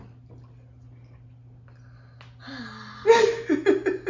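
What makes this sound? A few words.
child voice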